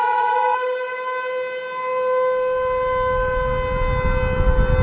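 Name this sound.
siren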